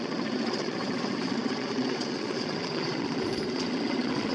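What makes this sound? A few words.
outboard motor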